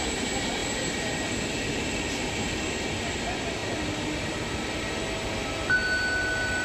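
Railway station noise: a steady rumbling hum from electric regional trains at the platforms. A steady high-pitched tone starts about six seconds in and holds.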